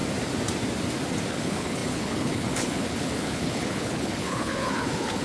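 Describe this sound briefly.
Steady low rush of a shallow stream running over rocks.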